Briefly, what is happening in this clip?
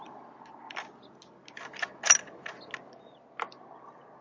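Bolt of a .243 bolt-action hunting rifle being worked to chamber a round.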